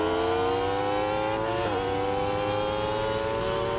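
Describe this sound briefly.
Inline-four sport bike engine accelerating hard through the gears.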